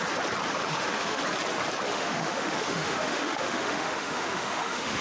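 Fast, shallow mountain stream rushing over stones: a steady, even hiss of flowing water with a strong current.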